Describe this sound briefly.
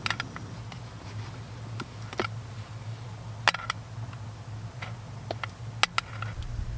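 Steel camping pot set down on the metal pot supports of a canister gas stove and stirred with a wooden spoon: scattered sharp clicks and knocks, a few of them loud, over a steady low hum.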